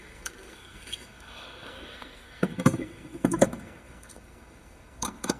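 Sheet-metal aircraft parts being handled by hand: a few short knocks and clinks about halfway through, then a quick run of clatters near the end, against quiet hangar room noise.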